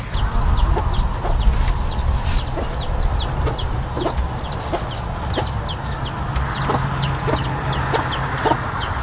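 Chickens calling in the yard: a rapid, even run of high, falling peeps, about three a second, with a few lower clucks, over a steady low rumble.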